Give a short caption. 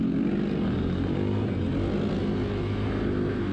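ATV engine running, its pitch rising and falling again and again with the throttle.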